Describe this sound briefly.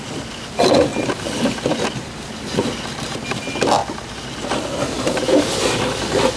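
Hard plastic parts of a Transformers Studio Series Leader Class Jetfire action figure clicking, knocking and rattling at irregular moments as it is handled and its joints are adjusted to make it stand.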